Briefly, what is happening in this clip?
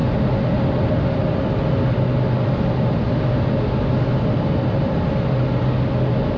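Cabin noise of a Cessna 208 Grand Caravan in flight on final approach: its PT6A turboprop engine and propeller running steadily, a low hum with a steady higher whine above it.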